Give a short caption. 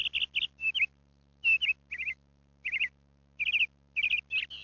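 A small bird singing: bursts of fast, high trills and short chirps with brief pauses between them, over a faint steady low hum.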